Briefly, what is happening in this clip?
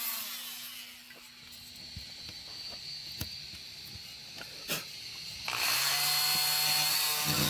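Oscillating multi-tool running, its blade cutting into the motorhome's wall to square off a corner of the tail-light opening; the motor whine shifts in pitch as the load changes.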